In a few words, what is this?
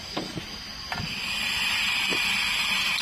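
gas stove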